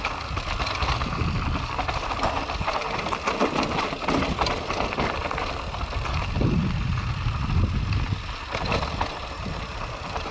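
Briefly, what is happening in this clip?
Mountain bike ridden downhill on a dirt singletrack, heard from a camera on the rider: steady wind rumble on the microphone, with tyre noise and frequent rattles and knocks from the bike over bumps.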